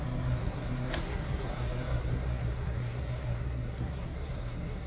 Dogs barking, Bird calls, Traffic Sound, small Alley
Binaural recordings, Sony PCM D50
Taipei City, Taiwan, September 2012